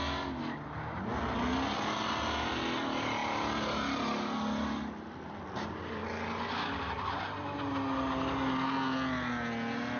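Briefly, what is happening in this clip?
Drift cars sliding through the course, their engines revving hard with the pitch rising and falling, over continuous tyre squeal.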